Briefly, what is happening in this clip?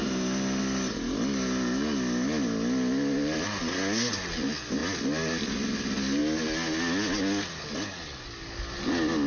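Yamaha YZ250 two-stroke dirt bike engine, heard from on the bike, revving up and down again and again as the rider opens and closes the throttle along a woods trail, with brief lulls where the throttle is cut.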